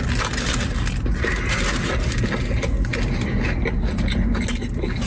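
Food packaging being handled and opened, with scattered small clicks and light scrapes over a low steady hum.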